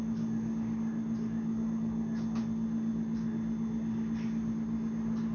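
Steady low electrical hum, with faint light taps about once a second as a spatula spreads cream in a glass baking dish.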